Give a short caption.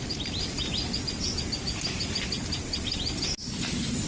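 Outdoor ambience.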